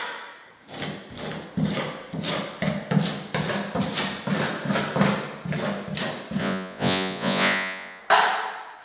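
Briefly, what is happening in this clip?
Filling knife scraping and spreading undercoat plaster over a ceiling: repeated sweeps of the blade with many short taps and knocks as it is worked into the holes.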